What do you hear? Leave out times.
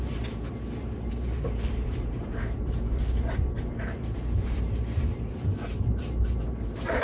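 Paper baking cups being separated and set into a metal muffin tin: faint crinkling and light ticks.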